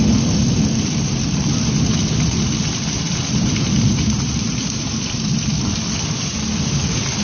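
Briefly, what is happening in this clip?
Steady heavy rain hissing.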